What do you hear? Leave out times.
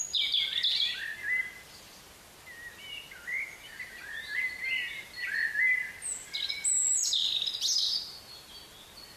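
Birdsong.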